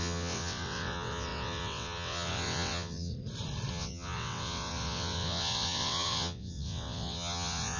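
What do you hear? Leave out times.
Electric drive motor and gears of a radio-controlled off-road truck running under throttle as it climbs through mud, its whine rising and falling with the throttle.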